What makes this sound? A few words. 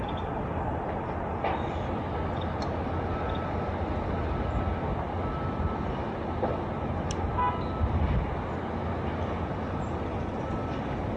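outdoor ambience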